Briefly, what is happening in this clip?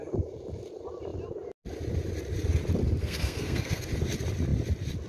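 Steady drone of Balinese kites' bow hummers (guangan) humming in the wind overhead, with gusts of wind buffeting the microphone.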